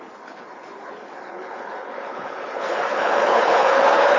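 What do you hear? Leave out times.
White panel van driving up the road toward the listener.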